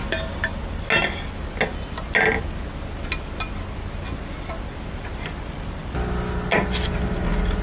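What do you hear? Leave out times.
Kitchen clatter: a silicone spatula scraping and tapping on a square nonstick egg pan and a ceramic plate as scrambled eggs are stirred and slid out, with scattered sharp clinks and knocks of dishes.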